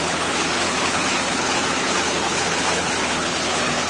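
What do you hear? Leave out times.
Cockpit noise of a Mudry CAP 10B aerobatic plane in flight: the four-cylinder Lycoming engine and propeller running loud and steady under a rush of air. The engine note shifts a little in pitch a few times as power changes through the manoeuvres.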